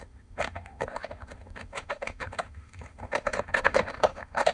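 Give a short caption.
Hands squeezing and kneading thick lather from a bar of Pears glycerin soap over a bowl of soapy water: wet squelches and the fine crackle of foam.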